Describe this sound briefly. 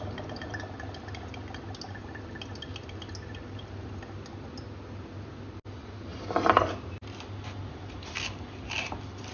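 Coconut water running out of a young green coconut in a thin stream into a glass bowl.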